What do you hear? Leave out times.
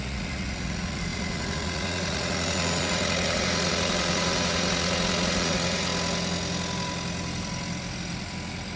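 Hyundai Kona's 1.6-litre turbocharged four-cylinder petrol engine idling steadily in a sale test of the engine, which is rated as running good.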